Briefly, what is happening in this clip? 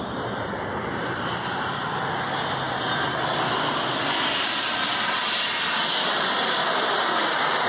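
Blue Angels F/A-18 Hornet jet passing overhead.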